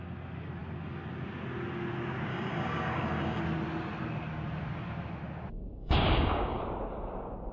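A single rifle shot from a Mirage ULR long-range rifle in 7mm-300 Winchester Magnum, about five and a half seconds in, with its report trailing off over a second or so. Before it there is only steady background noise, which cuts off abruptly just before the shot.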